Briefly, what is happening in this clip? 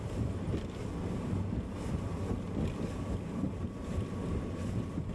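Bass boat running at speed: a steady low drone from the outboard and hull.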